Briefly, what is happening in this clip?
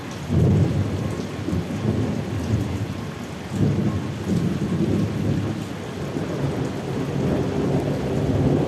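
Thunder over steady rain.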